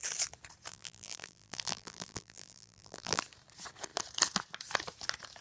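Small paper blind-bag packet being opened by hand: irregular crinkling and tearing of paper, a quick run of sharp crackles.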